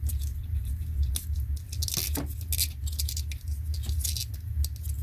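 Electrical tape pulled off the roll and wrapped around thin wires at a connector: irregular crackles and rasps from the tape and the handling, over a steady low hum.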